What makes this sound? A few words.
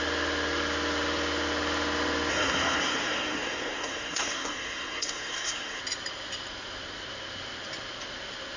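hydraulic pump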